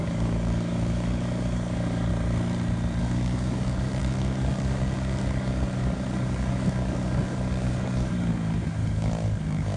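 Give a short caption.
A quad's engine running steadily at trail speed close by, mixed with a Kawasaki KLX 110 dirt bike's small four-stroke single-cylinder engine riding just ahead.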